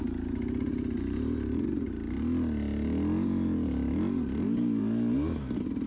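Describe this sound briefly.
Two-stroke dirt bike engine revving up and down again and again as the throttle is worked, with a few brief lulls.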